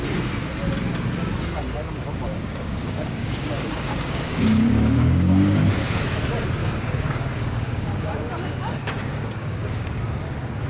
Soundscapes > Urban
A binaural walk around the Marrakech Medina. This is the central walled part of the city that features many 'souks' - winding, covered market streets. The various souks tend to feature different themes: blacksmiths, tanneries etc. Cars are excluded from most of the medina - this is mainly due to the narrowness of the streets - but this is compensated for by the constant danger of being knocked down by a motorbike or moped. The recording was made using a DIY set of in-ear binaural microphones based on Primo EM258 capsules into a Sony A10.